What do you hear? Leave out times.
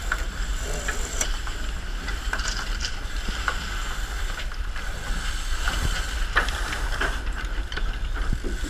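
Wind buffeting the microphone and water rushing past the hulls of a racing catamaran under sail, a steady low rush.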